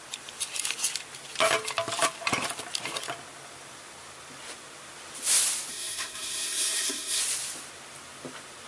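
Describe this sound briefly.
Camera on a tripod being handled and set down on a cluttered table: a run of clicks and knocks with one sharp knock.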